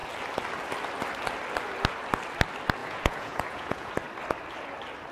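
Audience applauding, with a few sharp, loud claps close by standing out around the middle; the clapping eases a little near the end.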